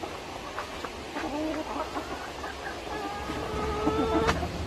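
A flock of hens clucking and calling around their feed, several voices overlapping, with one longer held call about three seconds in.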